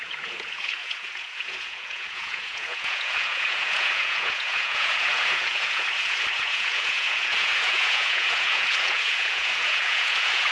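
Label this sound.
wind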